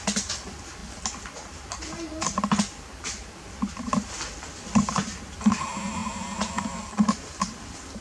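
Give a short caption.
Light, irregular clicks and taps of a puppy's and a baby monkey's claws and feet on a tile floor as they scuffle.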